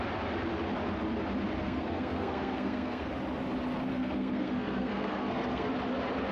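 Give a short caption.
Boeing 787-8 Dreamliner's two GEnx jet engines running at high power as the airliner rolls down the runway on its takeoff run.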